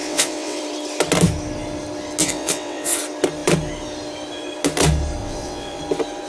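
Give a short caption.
Small steel knurling-tool parts, knurl wheels and screws, being handled and set down on a plastic tray: irregular clinks and clatters, the loudest with a dull thump, over a steady low hum.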